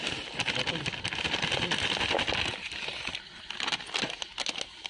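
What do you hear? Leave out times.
Plastic spice packets crinkling as they are handled and shaken to tip ground masala into a plastic bowl.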